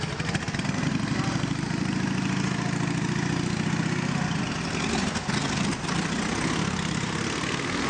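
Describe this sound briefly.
1926 Indian Scout V-twin motorcycle engine running loud and steady inside the wooden drome.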